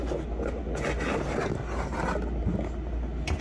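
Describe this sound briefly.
Cardboard shipping box being handled and worked open: irregular scraping, rubbing and tearing of cardboard and packing tape.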